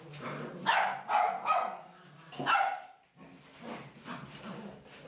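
Puppies barking and yapping as they play, with four loud sharp barks in quick succession between about a half and two and a half seconds in.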